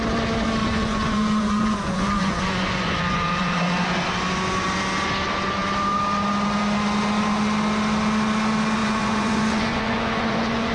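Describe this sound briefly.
Racing kart's Yamaha KT100 two-stroke engine with can muffler running at high revs.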